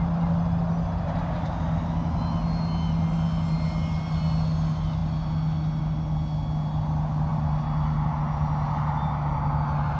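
Small electric RC flying wing, a sub-250 g forward-swept plane, in flight at cruise: its motor and propeller give a faint high whine that wavers slightly in pitch, over a steady low hum and outdoor noise.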